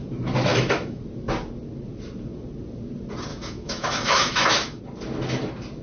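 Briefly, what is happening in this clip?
Rummaging in a kitchen drawer: a few scattered knocks and rattles of utensils.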